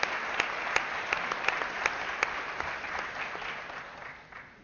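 Large audience applauding, dying away over the last second or so.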